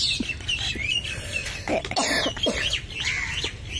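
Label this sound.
bird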